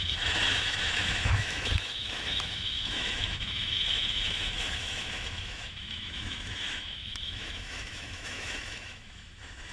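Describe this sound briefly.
Skis carving and scraping over groomed snow through a run of linked turns, the hiss swelling and dipping with each turn, over a low rumble of wind on the microphone.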